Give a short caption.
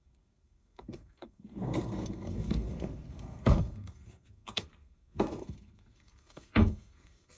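Junk and debris being handled and shifted: bursts of rustling and scraping with sharp knocks, thunks and small metal clinks, separated by short pauses.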